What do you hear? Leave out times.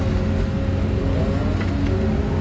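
Volvo EC220E excavator's diesel engine running steadily under working load, with a hydraulic whine that bends in pitch now and then as the bucket scrapes up topsoil.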